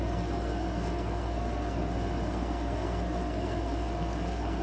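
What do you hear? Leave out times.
Steady machine hum with a constant mid-pitched whine over a deep drone, unchanging throughout.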